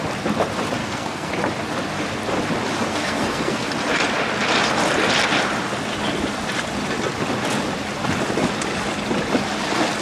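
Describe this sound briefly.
Wind buffeting the microphone over splashing water and small waves, recorded from a boat on open water.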